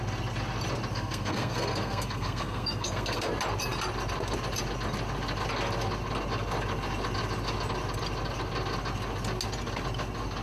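A fire engine's motor running steadily, with scattered metallic clicks and clanks from hoses and couplings being pulled out and handled.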